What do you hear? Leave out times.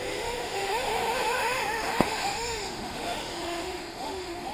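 Several 1/8-scale nitro RC buggy engines racing, their high-pitched whines overlapping and rising and falling as the cars accelerate and brake around the track.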